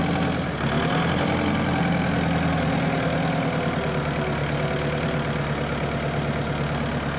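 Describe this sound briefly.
2020 Massey Ferguson compact tractor's diesel engine running under way.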